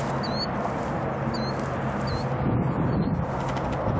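Short, high bird chirps, about five spread across a few seconds, over a steady low hum.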